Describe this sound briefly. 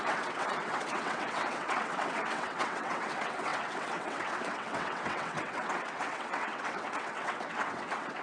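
Audience applauding steadily at the close of a speech.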